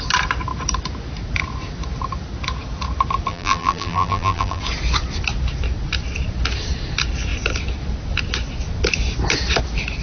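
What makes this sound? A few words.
hand tools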